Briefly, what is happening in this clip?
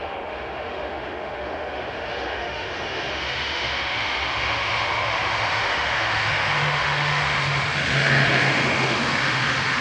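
ATR 72-600 turboprop airliner landing and rolling out on the runway, its two Pratt & Whitney PW127 turboprops and propellers running. The sound grows steadily louder as the aircraft approaches, with a low propeller drone.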